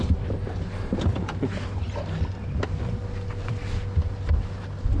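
Bass boat sounds: a steady low hum with a faint thin steady tone above it, and irregular knocks and taps on the deck.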